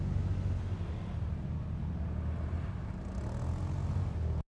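Quad bike (ATV) engines running steadily under load while ploughing through deep water, with splashing. The sound cuts off suddenly near the end.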